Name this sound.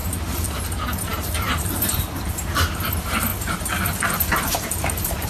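dog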